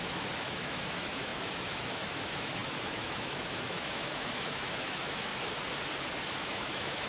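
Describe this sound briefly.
A steady, even rushing hiss with no rhythm or breaks, like running water.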